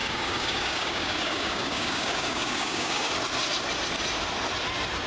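Boeing 737-800 jet airliner passing low on final approach with its landing gear down; its twin jet engines give a steady, rushing noise.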